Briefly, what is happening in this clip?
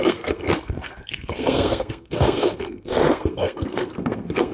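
Close-miked mukbang eating: steady, fast chewing and mouth smacking on ramyeon noodles, fried dumplings and kimchi. There are a few louder slurps along the way.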